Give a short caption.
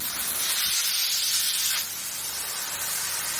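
A low steady hum.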